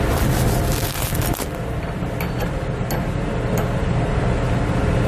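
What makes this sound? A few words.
bolts and nuts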